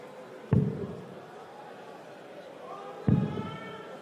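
Two steel-tip darts thudding into a Winmau Blade 6 Triple Core bristle dartboard, about two and a half seconds apart; each is a sharp thud with a short echo from the hall. Crowd voices in the hall rise faintly near the end.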